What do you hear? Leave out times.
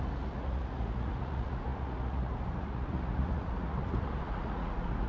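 Steady noise of road traffic on a busy downtown city street, with cars going by.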